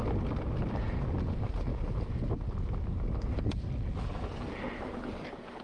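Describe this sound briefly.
Wind rushing over the microphone with tyre roar from a Decathlon Stilus mountain bike descending a dirt forest trail, and occasional clicks and knocks from the bike.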